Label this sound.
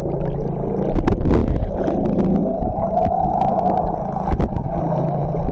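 underwater water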